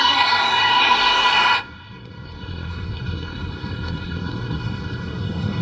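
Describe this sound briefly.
Diesel locomotive hauling a goods train.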